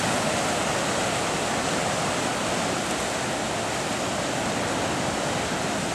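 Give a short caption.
Rough sea churning and breaking in white water around a concrete breakwater.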